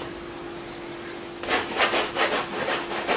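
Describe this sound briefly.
Palette knife scraping and pressing oil paint across a canvas in three runs of short strokes.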